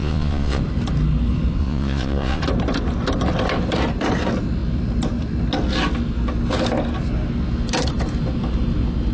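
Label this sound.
impact driver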